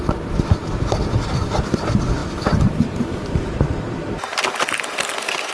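Handling noise: scattered knocks and rubbing with a low rumble as the camera is set in place. About four seconds in, the rumble drops away and a quick run of clicks and crinkles follows as an electric burner is handled in its plastic bag and foam packing.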